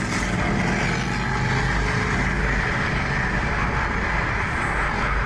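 Motor vehicle engines running together in a steady, dense rumble.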